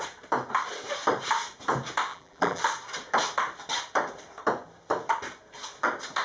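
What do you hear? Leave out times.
Table tennis ball in play, struck by bats and bouncing on the table.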